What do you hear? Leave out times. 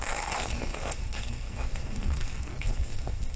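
A person chewing and crunching food close to the microphone: a run of irregular crisp crunches and bites.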